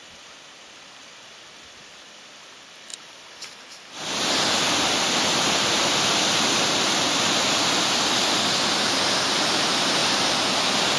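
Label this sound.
waterfall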